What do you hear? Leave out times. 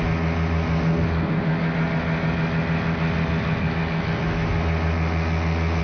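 Miniplane Top 80 paramotor's single-cylinder two-stroke engine and propeller running steadily in flight, its pitch shifting slightly several times as the throttle setting changes.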